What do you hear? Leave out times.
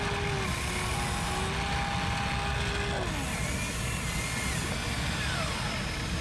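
Huina RC excavator's small electric motors and gears whining steadily.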